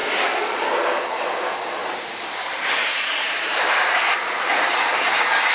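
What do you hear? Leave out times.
Metro Master Blaster Revolution forced-air car dryer blowing a steady rush of air through its hose nozzle to dry a wet wheel and wheel well.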